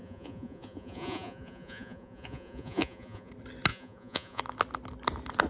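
Small plastic clicks and snaps from a car key remote's shell being pressed back together over its circuit board: a few single clicks, then a quick run of clicks near the end.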